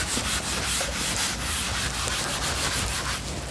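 Chalk being erased from a chalkboard: quick, repeated back-and-forth rubbing strokes that die away about three seconds in.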